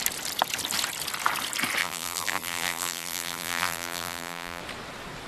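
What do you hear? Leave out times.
Water trickling and splashing.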